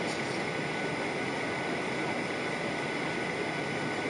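Steady cabin noise of a Ryanair Boeing 737-800 in cruise: the even rush of air along the fuselage and the hum of its jet engines, with a thin steady high tone running through it.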